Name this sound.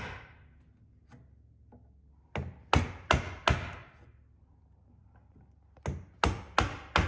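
chisel and mallet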